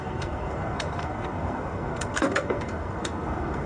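Irregular metallic clicks and taps of hand tools on an engine cooling fan: a screwdriver braced against the fan while a 10 mm tool frees off the fan's bolts. The loudest knock comes a little past halfway.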